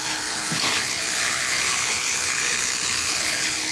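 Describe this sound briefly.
Electric pet hair clippers running steadily with a constant buzz while trimming a dog's coat, with a few short knocks.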